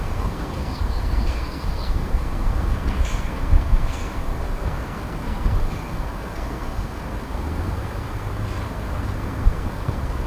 Berliner Vorstadt, Potsdam, Deutschland - Bühne
15 May, 15:26